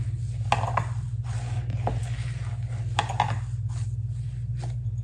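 Hands mixing and squeezing a mashed-potato and gram-flour stuffing in a plastic bowl: a few sharp clicks and taps with soft handling noise in between, over a steady low hum.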